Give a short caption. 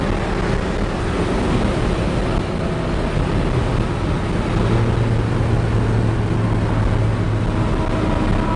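Cars driving at freeway speed heard from inside a car's cabin: steady road and wind noise with engine notes that hold and shift in pitch as the cars accelerate and cruise.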